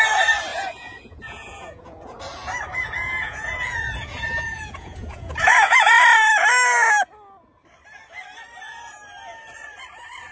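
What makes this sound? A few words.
rooster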